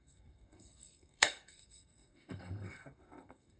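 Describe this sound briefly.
Handling of paint marker pens on a desk.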